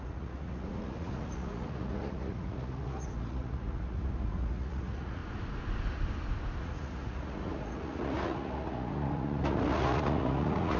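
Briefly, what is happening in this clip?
Motor vehicles over a steady low rumble.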